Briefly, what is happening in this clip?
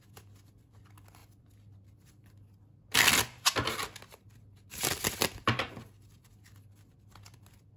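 A tarot deck shuffled overhand by hand: a steady patter of cards sliding and flicking against each other.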